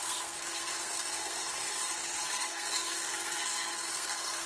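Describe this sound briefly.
Band saw running steadily, its narrow blade cutting a curved line through a cardboard template. Before the saw comes in, a few knocks from timber beams being handled.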